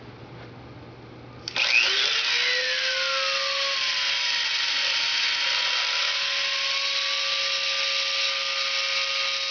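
Dremel rotary tool switching on about one and a half seconds in and running steadily with a high whine, its pitch settling as it comes up to speed, as its diamond grinding bit works a hole in wet glass; the tool is noisy and in need of servicing, by its owner's account. The sound cuts off suddenly near the end.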